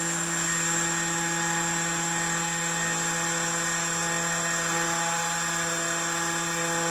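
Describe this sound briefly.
CNC 2418 desktop engraving machine running an engraving job: its motors give a steady pitched hum and whine, with an even hiss above, that holds at one level throughout.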